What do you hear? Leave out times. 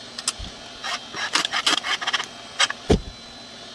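Scattered sharp clicks and knocks of Kydex holster parts and small screw hardware being handled and fitted by hand.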